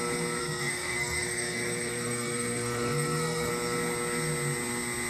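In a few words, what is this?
CNC router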